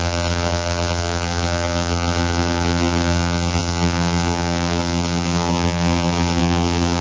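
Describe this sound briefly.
Diesel engines of a Cat E120B tracked excavator and a small dump truck running steadily as the excavator loads the truck.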